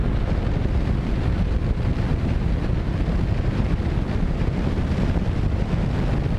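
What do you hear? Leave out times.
Steady rush of airflow buffeting the microphone of a camera mounted on a radio-controlled Twin Otter model plane in flight.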